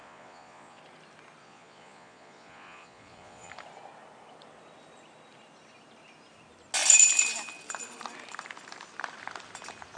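A putted disc strikes the metal chains of a disc golf basket about six and a half seconds in: a sudden metallic jangle that rattles on faintly for a few seconds. Before it there is only faint outdoor ambience.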